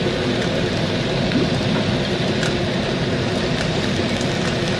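Beef shank slice searing in hot oil in a pan: a steady sizzle with faint crackles.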